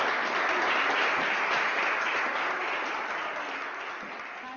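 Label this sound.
applause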